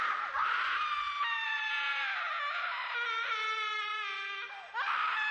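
A long, high-pitched scream held for about five seconds, its pitch stepping down and sliding lower towards the end, then breaking off and a second scream starting about four and a half seconds in.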